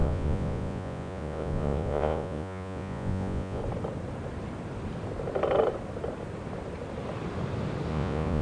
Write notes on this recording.
Waves at "île Percée", Zoom H6